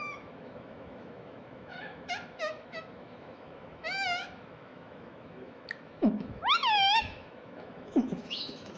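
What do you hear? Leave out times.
Indian ringneck parakeet calling and chattering: a string of short chirps with several loud drawn-out calls that fall in pitch, bunched in three bouts, the last a cluster of calls. A few sharp clicks come in between.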